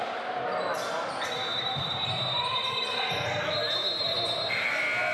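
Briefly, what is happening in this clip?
Basketball game in a large gym: balls bouncing on the hardwood court amid indistinct shouting and chatter from players and spectators, echoing in the hall.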